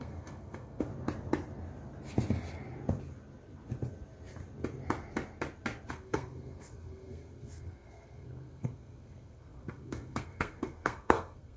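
A hand giving a cat light, quick pats on its body, several in a row with short pauses between, the slaps on the fur sounding as soft sharp smacks.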